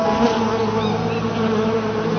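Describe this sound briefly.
Bees buzzing: a steady droning hum of many bees, the pitches within it shifting now and then.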